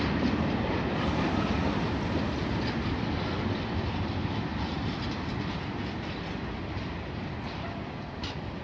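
Freight train of covered grain hopper wagons rolling past, a steady rumble of wheels on rails with a few sharp clicks over rail joints near the end, slowly growing quieter.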